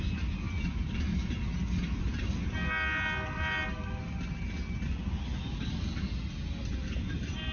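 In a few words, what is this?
freight train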